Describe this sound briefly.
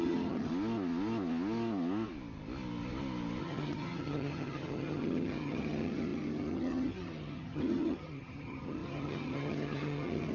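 250 cc motocross bike engine heard from on the bike while it is ridden on a dirt track, revving up and falling back again and again as the throttle is opened and shut, with a few brief drops in level.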